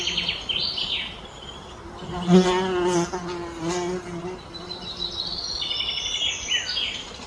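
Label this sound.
insect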